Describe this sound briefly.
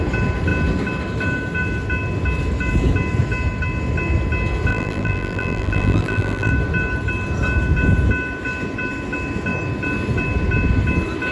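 Freight train of autorack cars rolling through a grade crossing: a continuous rumble and clatter of wheels on rail that swells and dips as the cars pass. Over it, the crossing's warning bell rings steadily.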